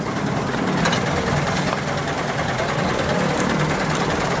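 Truck engine idling steadily, a continuous low hum with no change in speed.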